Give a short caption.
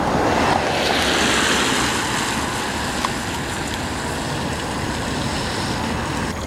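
Outdoor rushing noise of floodwater and wind.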